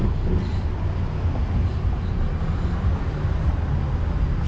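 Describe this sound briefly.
Wind rumbling on the GoPro's microphone while cycling.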